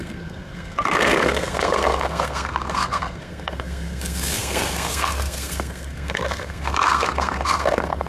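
Dry cat food kibble poured from a cup onto a foam tray, the pellets clattering in about four spells of pouring. The first spell starts suddenly about a second in.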